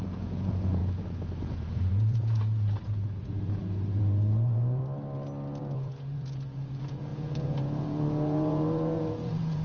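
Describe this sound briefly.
Car engine heard from inside the cabin, its pitch climbing and dropping several times as the driver accelerates, shifts and eases off, over steady tyre and road noise on a wet road.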